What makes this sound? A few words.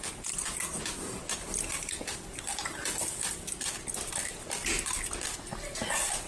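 chewing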